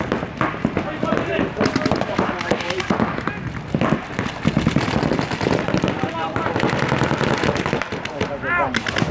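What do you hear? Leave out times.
Paintball markers firing in rapid, continuous strings of shots, several guns at once.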